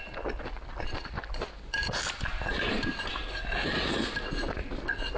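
Wide flat noodles in chili oil being slurped up in noisy swells, about two and a half and three and a half seconds in, with wet chewing. Chopsticks click and clink against the bowl throughout.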